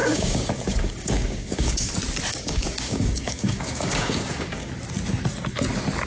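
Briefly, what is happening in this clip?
Cavapoo puppies' claws tapping and clicking irregularly on a hardwood floor, mixed with low knocks from handling.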